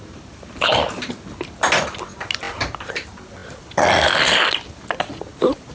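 A person's voice making short growling and grunting noises, with the longest growl about four seconds in and a few light taps between the growls.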